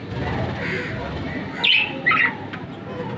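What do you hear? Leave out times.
A flock of budgerigars chattering: many short chirps and squawks, overlapping in quick succession.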